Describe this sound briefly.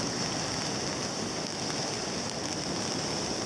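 Steady rain hissing over heavy storm surf breaking on a sandy beach, a continuous wash of noise that swells and eases slowly.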